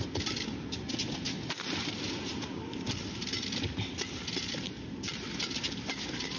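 Badminton rally: racket strikes on the shuttlecock and many quick sharp clicks over a steady crowd din.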